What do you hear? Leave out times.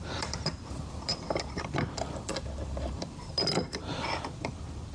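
Irregular light metallic clicks and clinks of small steel parts being handled on a workbench.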